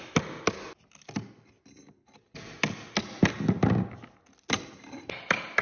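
Wooden carpet tack strips being pried up off a concrete subfloor with a metal putty knife: a series of sharp taps and knocks, with cracking and scraping between them as the nailed-down strip is wedged loose.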